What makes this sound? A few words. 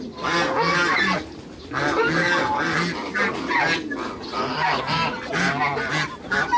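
goose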